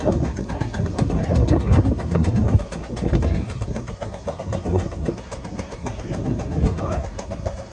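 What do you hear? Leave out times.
Half-scale Case steam traction engine working under load as it tows a house, its exhaust chuffing in an uneven run of strong low pulses, with voices in the background.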